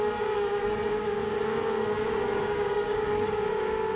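ZMR250 quadcopter's electric motors and propellers whining in flight, heard from the camera on board: a steady buzzing drone that wavers slightly in pitch as the throttle changes, over a hiss.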